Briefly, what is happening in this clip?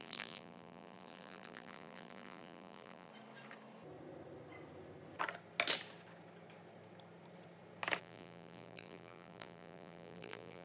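A run of kitchen handling sounds: sharp taps and clicks of containers and dishes on a countertop.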